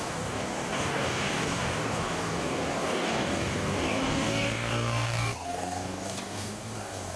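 Street traffic of motorcycles and cars passing. One engine grows louder and rises in pitch, then the sound cuts off abruptly about five and a half seconds in.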